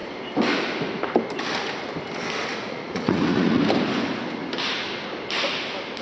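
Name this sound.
drill team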